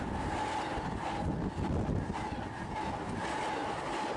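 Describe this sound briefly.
Double-stack intermodal freight train passing close by at about 71 mph: a loud steady rush of steel wheels on rail, with rapid rhythmic clacking as the cars' wheel sets go by and a steady high tone.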